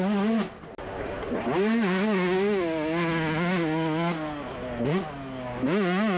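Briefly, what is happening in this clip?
Yamaha YZ125 two-stroke motocross engine ridden hard, revving up and backing off over and over, its pitch climbing and dropping repeatedly, with several brief dips where the throttle is shut.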